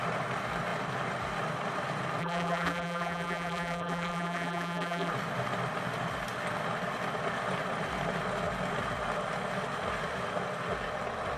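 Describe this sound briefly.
Niche Zero conical-burr coffee grinder grinding a 20 g dose of coffee beans on an espresso setting.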